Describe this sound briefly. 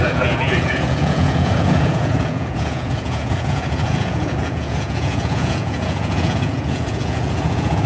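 Top Sportsman drag car's engine running loudly at the starting line.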